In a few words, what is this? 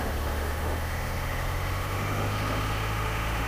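aircraft engine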